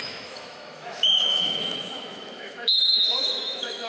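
Basketball court sounds in a gym: two sudden ringing tones about a second and a half apart, each fading over a second or so, the second slightly higher, with players' voices in the hall.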